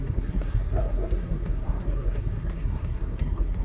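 Car engine running at low revs, a steady low rumble heard from inside the cabin, with faint light ticking over it.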